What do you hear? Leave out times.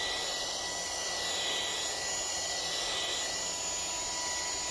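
Small handheld vacuum running steadily, a rush of air with a high motor whine, pulled across a roof vent fan's screen to clear dog hair. The rush swells and fades as the nozzle moves over the screen.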